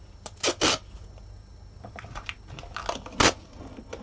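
Painter's tape being pulled off its roll and pressed around a doll's body: a few short, scratchy bursts, two close together under a second in and more around three and a half seconds and just before the end, with light handling noises between.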